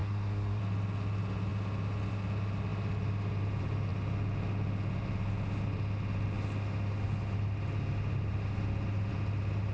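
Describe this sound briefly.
Small harbour ferry's diesel engine running steadily.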